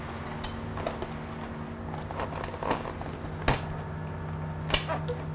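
Hand tools working the gas tank cover bolts: scattered small clicks, with two sharp clicks about three and a half and four and a half seconds in, over a steady low hum.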